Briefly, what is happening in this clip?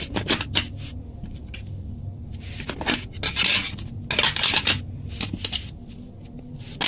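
Geometry-box instruments, a metal compass and plastic set squares, clicking and clattering in irregular sharp taps as they are fitted back into the red plastic tray of a tin geometry box.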